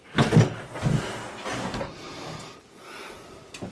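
Wooden countertop knocking and scraping against the base cabinets as it is pried up and lifted off, with one loud knock about half a second in and rougher scraping for the next second or so.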